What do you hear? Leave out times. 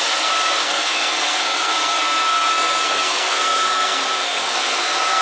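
iRobot Roomba 555 robot vacuum running: the steady whirr of its vacuum motor and brushes, with a thin high whine.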